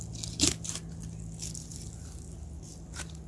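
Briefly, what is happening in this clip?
Fillet knife cutting along a rainbow trout's spine, giving off irregular small crunches and clicks as the blade works past the bones. A steady low hum runs underneath.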